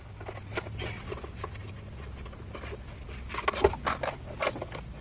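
Hands fitting a dust boot onto an Eberspächer diesel air heater's housing: scattered light clicks, taps and rustles, busiest about three and a half seconds in, over a steady low hum.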